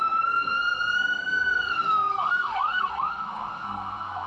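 Ambulance siren passing close by, loud: a long slow wail that rises and then falls away, switching about halfway through to a fast yelp of roughly two to three sweeps a second.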